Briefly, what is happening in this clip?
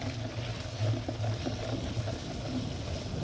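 Cyclocross bike being ridden over muddy grass: a steady rumble of tyres and frame rattle over the rough ground, mixed with wind on the camera's microphone, and a couple of sharp knocks from the bike.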